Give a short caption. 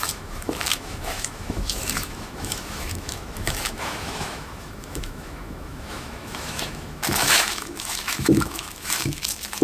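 A silicone spatula stirs and scrapes a thick almond cream batter in a glass bowl, giving a run of soft wet scraping and squishing strokes.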